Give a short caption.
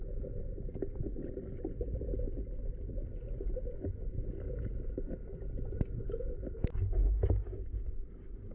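Underwater recording: a steady droning hum over a low rumble, with sharp knocks and scrapes now and then.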